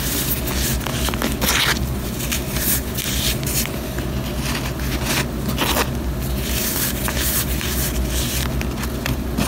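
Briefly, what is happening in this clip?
Dried chunks of Comet and Ajax cleanser powder mixed with gym chalk being crushed and crumbled by hand, giving soft, irregular crunches and crackles as the slab breaks into powder, with a few sharper cracks.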